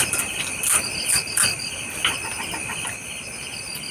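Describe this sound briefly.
Crickets chirping steadily in rapid pulses.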